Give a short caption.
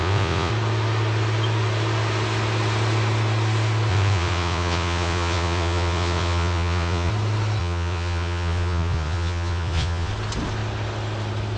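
Challenger MT765C rubber-tracked tractor's diesel engine running steadily under load as it pulls a 50-foot field cultivator, a constant low drone with a steady hum.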